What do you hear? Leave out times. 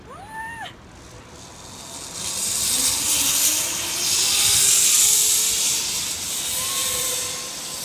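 Zip-line trolley running along the steel cable.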